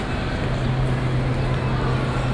臺中火車站, 台中市北區 - walking in the Station
From the station platform, Through the hall, To the direction of the station exit, From the new station to the old station
22 March 2017, 08:10